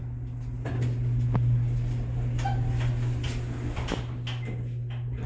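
Hydraulic elevator's pump motor running with a steady low hum as the car rises, getting louder about half a second in, with a few clicks and knocks from the car.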